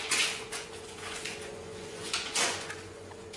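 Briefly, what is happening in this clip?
Paper rustling and crinkling in quick rasps as mail is handled and a letter is opened out, over a steady hum.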